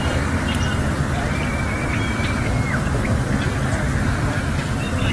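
Outdoor wetland ambience: a steady low rumble with faint bird calls over it, including one thin, steady whistled note about one and a half seconds in that drops off at its end.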